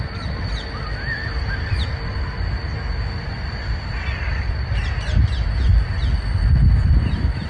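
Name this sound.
birds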